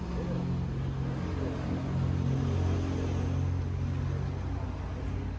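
A motor vehicle's engine running close by, a steady low hum that grows louder toward the middle and dies away near the end.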